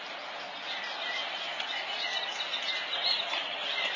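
Birds chirping over a steady outdoor background hiss.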